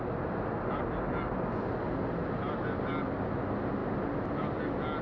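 Steady, loud rumble of a running vehicle, with people talking faintly over it.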